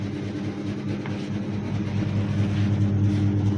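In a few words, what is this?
chicken plucker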